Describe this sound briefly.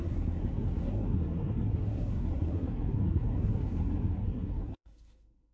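Road noise inside a moving car on a highway.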